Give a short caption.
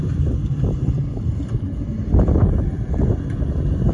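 1968 International Harvester 3/4-ton pickup driving up and stopping, its engine running steadily and growing louder as the truck approaches.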